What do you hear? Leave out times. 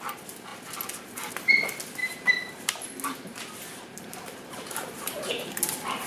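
An excited dog whining and panting in play.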